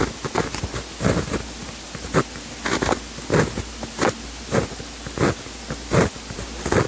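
A pen tip scratching on paper as it writes Japanese characters in white ink: faint, short, separate strokes, roughly one or two a second, with a sharper stroke about four seconds in.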